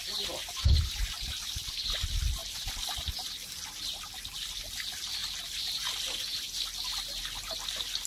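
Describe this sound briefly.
Water trickling steadily.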